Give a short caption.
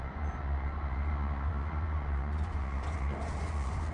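Hayabusa shinkansen running through a tunnel, heard inside the passenger cabin.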